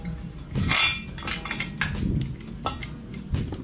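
Steel rod being pushed through the steel frame of a motorcycle front wheel clamp, making several clinks and clanks of metal on metal, the loudest about half a second in.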